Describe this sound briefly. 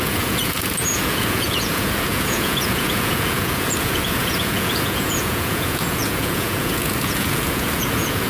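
Small songbirds giving short, high chirps and call notes, scattered irregularly throughout, over a steady low background rumble.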